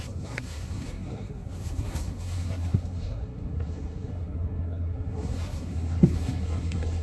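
Hand handling the rear floor carpet over a stowed bottle jack, with two soft thumps about three seconds apart, the second louder, as the carpet is lifted and patted back down. A steady low hum runs underneath.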